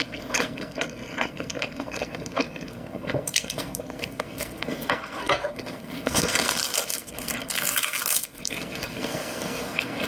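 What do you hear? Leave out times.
A man chewing and biting food close to the microphone, with crunching and many small clicks.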